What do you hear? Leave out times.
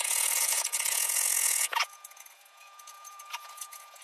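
Fast-forwarded sound of the tuning machines on a nylon-string classical guitar being turned to unwind and take off the strings, sped up so it is thin and high with no low end.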